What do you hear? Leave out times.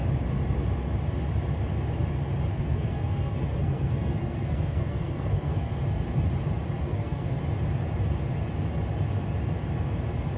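Cessna 208 Caravan's Pratt & Whitney PT6A turboprop engine and propeller running at taxi power, heard from inside the cockpit: a steady, loud drone.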